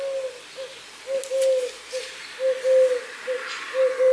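A dove cooing: a repeated phrase of a short coo followed by a longer one, roughly every second and a half.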